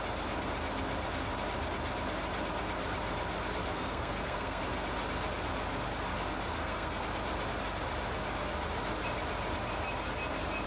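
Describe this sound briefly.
Laser engraver running while it engraves: a steady hum of its fans, with a whir from the head's motors as it sweeps rapidly back and forth across the plate.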